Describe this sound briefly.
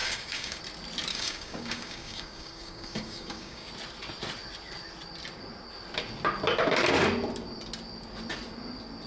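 Handling knocks as a dry-rubbed brisket is lifted from a foil pan and set on the smoker's steel grate.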